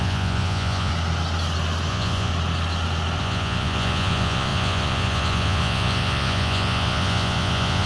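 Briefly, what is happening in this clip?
Fiat 1000 DT Super tractor's diesel engine running steadily while it pulls and drives a Gallignani 9300 round baler baling hay.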